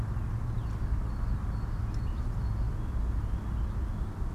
tree crown poems, Piramida - sun eclipse, spring equinox, bird few branches above me
Maribor, Slovenia, 20 March 2015, 10:02